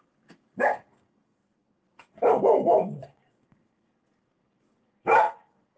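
Golden retriever barking out of a window at a puppy crying outside: a single bark about a second in, a longer double bark around two and a half seconds, another bark near five and a half seconds, then a fainter, drawn-out sound near the end.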